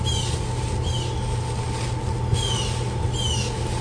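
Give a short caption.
Half-inch copper tubing being twisted back and forth into fiberglass ductboard, squeaking as it cuts a round hole.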